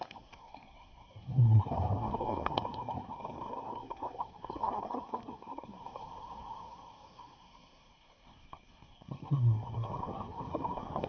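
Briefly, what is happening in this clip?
Scuba diver breathing through a regulator underwater.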